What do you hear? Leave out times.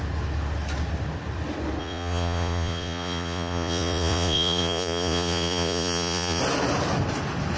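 Freight train cars rolling past close by: steady wheel-on-rail noise with a click over a rail joint and short high-pitched wheel squeals.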